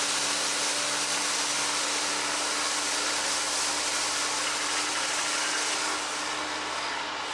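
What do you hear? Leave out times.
Zetor 7011 tractor's diesel engine running under a steady hum while its front-mounted rotary brush sweeps snow off the road, making a loud even hiss.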